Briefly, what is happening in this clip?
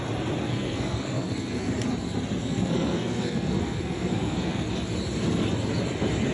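Gas flame gun burning with a steady rushing noise as it is swept over the shed floor for fire fumigation.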